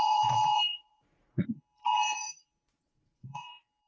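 Phone sounding an Amber Alert: the wireless emergency alert tone, two harsh pitches held together. It sounds once long and cuts off about a second in, then repeats in two shorter, fainter blasts, the last near the end.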